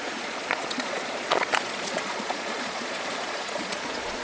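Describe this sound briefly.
Creek water running steadily, with water from a squeeze-pouch filter trickling into a plastic cup. A few light clicks come from handling the pouch and filter.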